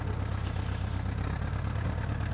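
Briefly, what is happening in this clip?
1936 Farmall F-12 tractor's four-cylinder engine running steadily as the tractor is driven.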